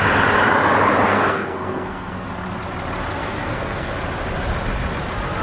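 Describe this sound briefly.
Engine and road noise of a 22-foot motorhome driving on a town street, heard from inside the cab.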